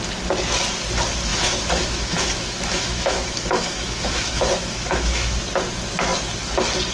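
Ground beef and chopped onion sizzling in a skillet while a wooden spatula stirs them, with a steady frying hiss and repeated short knocks and scrapes of the spatula against the pan, one or two a second.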